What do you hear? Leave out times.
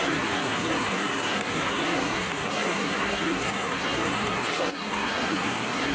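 Steady rushing roar of a swollen, muddy river in flood.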